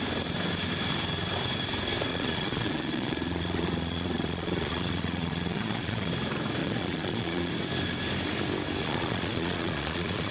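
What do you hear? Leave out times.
Sikorsky CH-53K King Stallion heavy-lift helicopter in flight: steady rotor and engine noise with a constant high-pitched whine from its three turboshaft engines.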